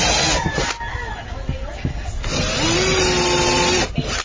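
Bosch cordless drill boring into the edge of a 3/4-inch plywood board in two short runs. The first stops about half a second in. The second spins up with a rising whine about two and a half seconds in and stops about a second and a half later.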